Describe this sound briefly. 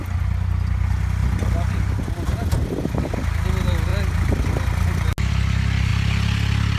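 Tractor engine running steadily, a loud low drone heard from the trailer it is pulling.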